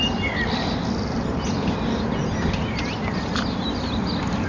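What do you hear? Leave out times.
Outdoor ambience: small birds chirping on and off over a steady low rumble, with a few faint clicks.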